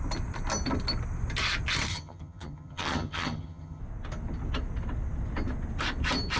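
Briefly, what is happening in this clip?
Ryobi cordless impact driver hammering in four short bursts.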